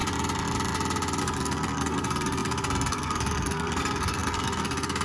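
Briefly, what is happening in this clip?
RC hydroplane's two-stroke engine running loud and steady.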